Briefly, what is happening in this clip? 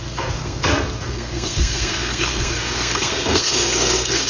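Butter-and-flour roux sizzling softly in a large pot.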